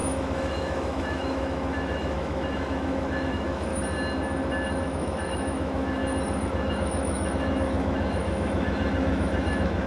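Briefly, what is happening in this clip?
GE P42DC diesel locomotive pulling a passenger train away from a station stop, its engine running steadily and growing a little louder as it comes past.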